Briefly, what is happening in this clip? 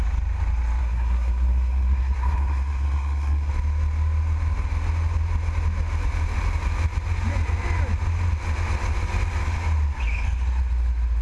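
Go-kart running flat out on a racing lap, heard from on board the kart: a heavy low rumble with a fainter whine that rises and falls as the kart speeds up and slows through the corners.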